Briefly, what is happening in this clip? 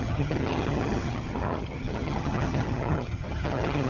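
Mountain bike descending a dirt trail at speed: wind buffeting the microphone with a heavy low rumble, tyres running over the ground, and frequent short knocks and rattles from the bike.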